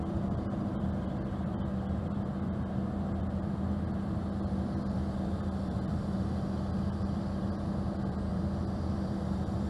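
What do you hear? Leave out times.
2012 Kobelco SK210-9 excavator's four-cylinder Hino diesel engine running steadily while the hydraulics raise the boom, curl the bucket and swing the house.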